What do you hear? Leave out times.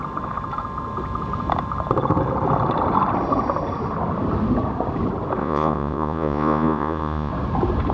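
Underwater ambience: a steady low rumble and gurgling water noise with a faint, even hum.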